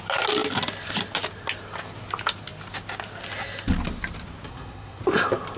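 Small clicks and taps of a plastic water bottle and its screw cap being handled, with a soft low thump about four seconds in.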